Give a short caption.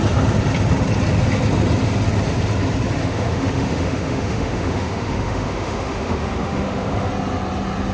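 Engine noise of running farm machinery, a steady low hum with broad mechanical noise.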